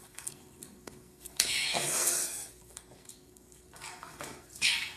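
Crunchy spicy corn snacks (Hot Cheetos and Takis) being chewed, with light clicks of fingers picking through plastic food trays. There are a few short bursts of crunching; the loudest comes about one and a half seconds in.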